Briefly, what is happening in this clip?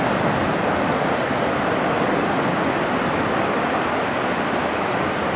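Ocean surf breaking and washing up the shallows in a steady, even rush of white noise.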